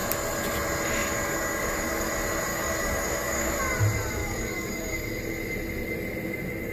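Steady hum of a running heat-pump unit with its blower on a variable-frequency drive, carrying several steady tones. About three and a half seconds in there is a short low thump, after which some of the tones slide down in pitch and the sound eases off slightly.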